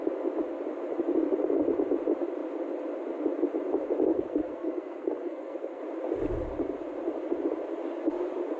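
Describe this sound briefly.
Steady road and wind noise from a vehicle travelling along a highway, fluttering irregularly.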